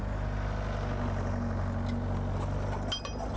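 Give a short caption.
Diesel engine of a Doosan mini excavator running steadily.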